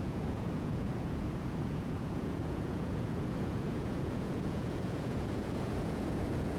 at the beach, Sound of the waves
Zoom H2n MS+XY
Pingtung County, Taiwan, 2 April 2018